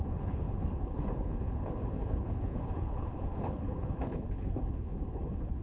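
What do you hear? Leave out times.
Running sound inside a KiHa 147 diesel railcar: diesel engine and a steady wheel-on-rail rumble.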